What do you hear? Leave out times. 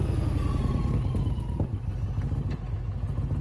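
Indian Challenger V-twin bagger running through a Freedom Performance Union 2-into-1 exhaust with a 4.5-inch slash-cut tip, ridden on a short loop. The loud exhaust note rises and falls with the throttle.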